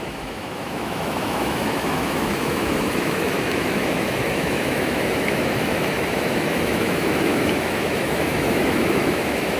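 Fish frying in hot oil in a pan over a wood fire: a steady sizzle that grows louder about a second in and then holds.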